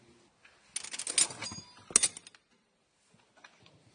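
Bowls and spoons clattering at a food serving hatch in a quick run of knocks and clinks for most of a second, then one sharp loud knock.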